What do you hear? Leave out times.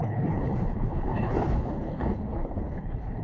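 Semi-truck cab noise: engine and road rumble with a steady high whine while the truck slows hard from about 40 mph.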